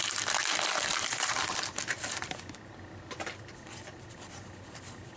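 A trading-card pack wrapper being torn open and crinkled in the hands, a dense crackling for about three seconds that then stops. A few faint ticks follow as the cards are handled.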